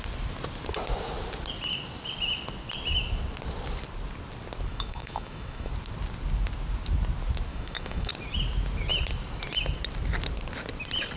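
Light, irregular clicks and taps of a metal moka pot being handled as coffee is levelled in its basket and the top is fitted on. A small bird chirps in short runs of notes, twice.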